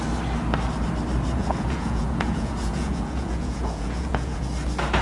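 Chalk writing on a blackboard: soft scratchy strokes with a few sharp taps as letters are formed, and a louder scrape near the end. A steady low hum runs underneath.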